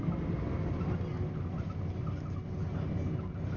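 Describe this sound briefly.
Volvo B10BLE bus engine and ZF automatic gearbox heard from inside the saloon while under way: a steady low drone with a faint whine riding over it.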